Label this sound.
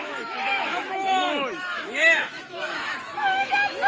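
crowd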